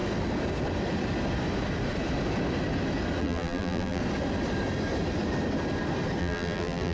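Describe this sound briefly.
Freight train of covered hopper grain cars rolling past close by: steady loud rumble and rattle of steel wheels on the rails, with clickety-clack as the wheels pass over rail joints and a faint high steady squeal.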